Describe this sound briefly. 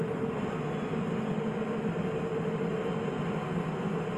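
Cessna P210 Silver Eagle's Rolls-Royce 250 turboprop engine running steadily at low power, heard inside the cabin as the aircraft taxis.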